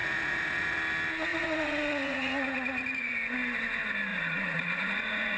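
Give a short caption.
Radical SR3 race car's engine running hard, heard from on board.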